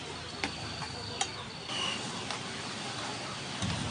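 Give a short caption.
Metal tongs and a wire mesh strainer clinking against a pan of boiling water as blanched broccoli is lifted out.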